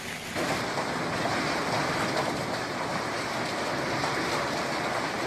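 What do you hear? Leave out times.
Heavy hail pelting down on pavement, ground and trees: a dense, steady clatter.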